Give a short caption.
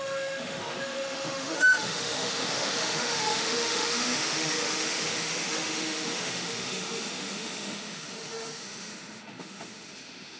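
Electric rack (cog) railway train on Mt Rigi running along the toothed track.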